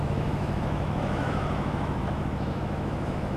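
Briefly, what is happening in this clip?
Steady low mechanical hum, holding a few constant low tones, from the motorcycle brake-and-wheel test equipment and the bike on it.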